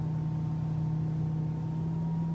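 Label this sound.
motorboat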